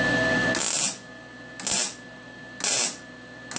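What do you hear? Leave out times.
MIG welder laying short tack welds on steel silverware.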